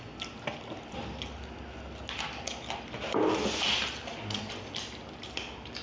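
Metal forks clinking and scraping on aluminium foil plates of noodles, with small wet eating sounds, and one louder sound about halfway through.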